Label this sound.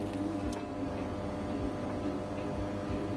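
machine hum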